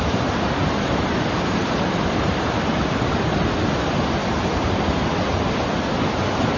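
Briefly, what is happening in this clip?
Swollen mountain river in flood, muddy water rushing past the road as one steady, loud, unbroken rush of noise.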